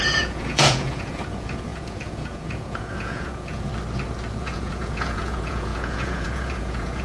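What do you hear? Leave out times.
Kitchenware clinking and knocking as tea is made, over faint ticking.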